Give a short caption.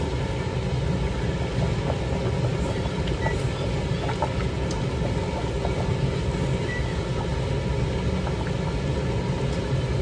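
Spaghetti in a stainless steel pot of water at a rolling boil: a steady bubbling rumble, with a few faint ticks.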